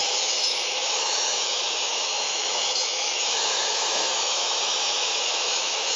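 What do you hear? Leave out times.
A 2000-watt Maktec cut-off saw motor running steadily at full speed while its toothed blade is pulled down through beef bone and meat.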